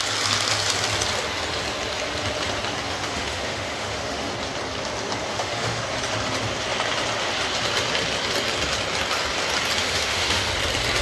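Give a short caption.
Hornby R257 Schools Class 4-4-0 00 gauge model locomotive, driven by a ringfield motor in its tender, running round the layout with a rake of coaches.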